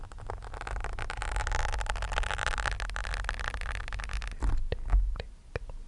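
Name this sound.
pins in foam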